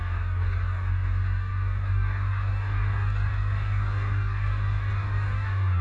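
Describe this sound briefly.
Racing kart engine running hard at speed, heard onboard.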